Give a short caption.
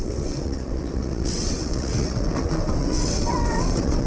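Ride-on miniature railway train rolling along the track, its wheels rumbling and clattering.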